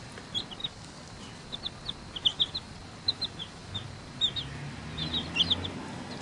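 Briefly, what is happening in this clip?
Two-week-old chicks peeping: short, high cheeps, singly and in quick runs of several, on and off throughout.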